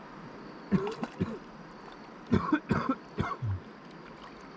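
A person coughing several times in short bursts: once about a second in, then a louder run of coughs a little past halfway.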